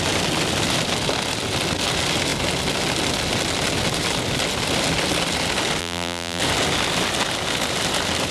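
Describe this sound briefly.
Rain on the car and tyres on a wet road, heard from inside a moving car as a steady hiss.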